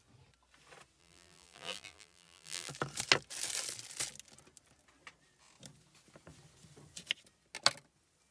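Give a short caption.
Small handling noises on a hard countertop.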